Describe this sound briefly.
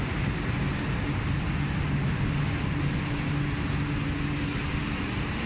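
Roll-fed die-cutting and stripping machine for paper food boxes running steadily at production speed: a dense, even mechanical noise with a low hum under it.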